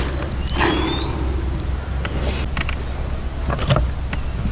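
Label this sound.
insect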